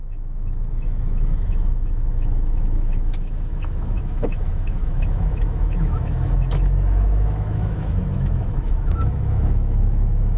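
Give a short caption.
Steady low rumble of a moving car heard from inside the cabin: engine and road noise.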